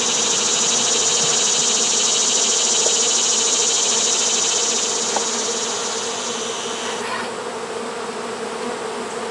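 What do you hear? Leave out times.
Honeybees buzzing steadily in a swarm around an open hive.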